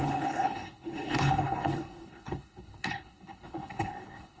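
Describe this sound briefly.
Metal loom hook clicking and scraping against the plastic pegs of a KB afghan knitting loom as yarn loops are lifted over them.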